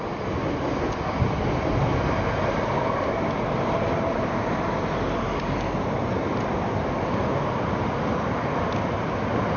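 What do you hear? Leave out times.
Electric multiple-unit train passing close by, with a steady rumble of wheels on rails.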